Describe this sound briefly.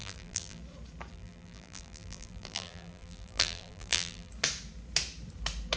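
Sharp clicks and taps from hands handling something close to the microphone.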